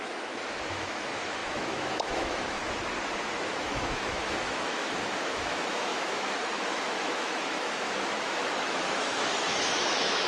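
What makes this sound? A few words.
background noise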